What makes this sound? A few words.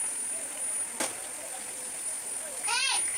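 cooking pot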